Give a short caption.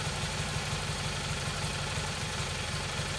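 Kohler Magnum 18 opposed-twin engine running steadily through its muffler on its first run after a complete rebuild, with an even pulse of firing strokes.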